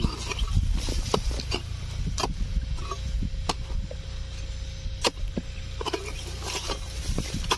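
A stick jabbing and scraping into the soil of a burrow among dry roots and brush, with dry twigs snapping and rustling: an irregular scatter of sharp clicks and scrapes over a low rumble.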